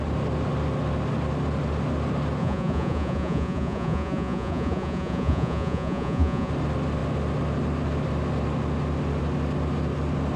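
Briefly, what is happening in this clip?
A farm tractor engine running steadily under way.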